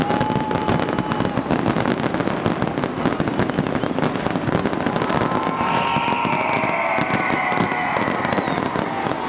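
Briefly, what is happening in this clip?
Fireworks display: a dense, continuous barrage of overlapping bangs and crackling aerial shells.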